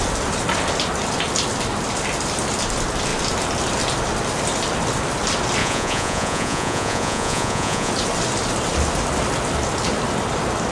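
Water running from a bathtub tap into a clawfoot tub: a steady splashing hiss with many small droplet ticks.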